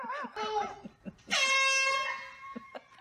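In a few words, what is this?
air horn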